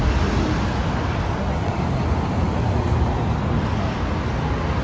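Steady city street traffic: a continuous low rumble of car and bus engines and tyres with a hiss of road noise.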